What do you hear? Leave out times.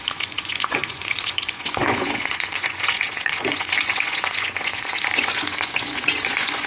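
Whole peeled pointed gourds (potol) frying in hot oil in a kadai.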